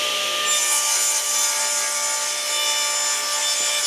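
Table saw ripping a half-inch plywood board: the motor and blade run with a steady whine, and about a second in the blade enters the wood and a loud hissing cutting noise joins it and holds.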